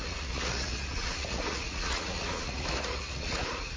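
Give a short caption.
Downhill mountain bike descending a rough bike-park trail, recorded by a camera on the rider or bike: constant wind rumble on the microphone, with tyre noise and frequent rattles and knocks over the rough ground, easing briefly a few times.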